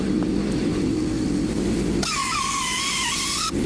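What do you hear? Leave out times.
Handheld air-powered rotary tool running in bursts as it carves a wooden board.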